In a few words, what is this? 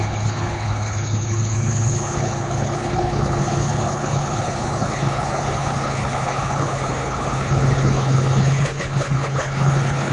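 truck engine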